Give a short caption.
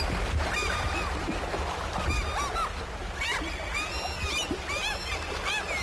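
A flock of waterfowl on a lake calling. There are many short honking calls, overlapping and some bending up and down in pitch, over a faint steady low rumble.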